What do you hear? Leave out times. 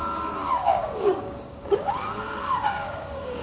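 A radio-controlled foam model floatplane's electric motor and propeller, whining steadily and fading as the plane flies away.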